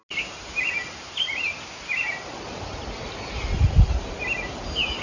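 A songbird calling over and over in short chirpy phrases against a steady outdoor hiss, with wind gusting on the microphone, loudest about three and a half seconds in.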